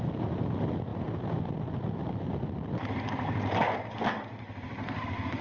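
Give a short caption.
Honda Transalp V-twin motorcycle riding, with heavy wind rush on the microphone over the engine, in short clips cut together.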